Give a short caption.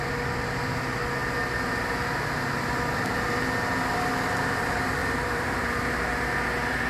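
Metra diesel-electric passenger locomotive's engine running.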